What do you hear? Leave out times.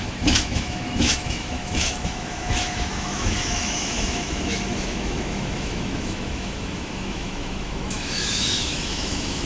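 Passenger coaches of an Indian express train rolling slowly past alongside a platform as the train pulls in, with a steady low rumble.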